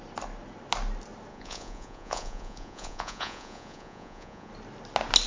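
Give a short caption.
Hands kneading and folding a thick yellow slime mixed with fake snow and kinetic sand.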